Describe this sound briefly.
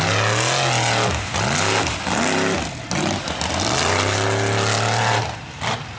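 Lifted mud truck's engine revving hard, its pitch surging up and falling back again and again as it drives through the mud track.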